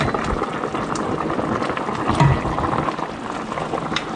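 Native chicken pieces simmering in a stainless steel pot of water, bubbling steadily after more than an hour of boiling to tenderise them. A plastic spoon stirs and lifts the pieces, with a few sharp knocks, the loudest about two and a half seconds in.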